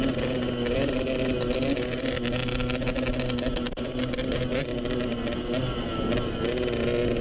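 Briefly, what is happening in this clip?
Yamaha RX-King two-stroke single-cylinder engine pulling under way, heard from the rider's seat.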